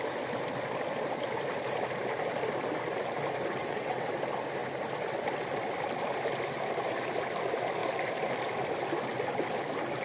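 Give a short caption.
Water cascading and splashing over stones, a steady, even rush of falling water.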